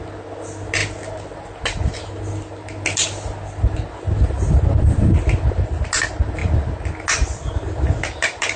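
Small plastic toy locker doors snapping open and shut under fingers: a series of sharp plastic clicks, the loudest about three seconds in and a quick cluster near the end, with soft rubbing and handling noise of the toy in the hands through the middle.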